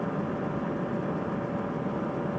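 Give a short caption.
Fresh Breeze Monster paramotor's engine and propeller running steadily in cruising flight: an even drone with a constant humming tone that does not change.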